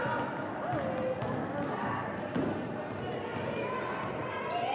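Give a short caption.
A basketball dribbling on a hardwood gym floor under the voices of players and spectators calling out, all echoing in a large gymnasium.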